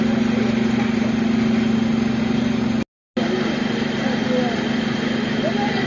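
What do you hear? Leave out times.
Steady low hum of idling emergency-vehicle engines.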